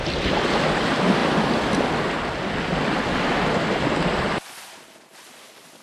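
Wind buffeting the microphone over surf washing on the shore, a loud steady rush that cuts off suddenly about four and a half seconds in to a much quieter background.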